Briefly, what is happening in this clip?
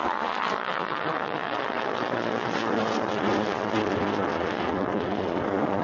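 MiG-21 LanceR-C fighter jet's engine running in afterburner through a pass and climb: a loud, continuous roar with sweeping, phasing tones that slide up and down.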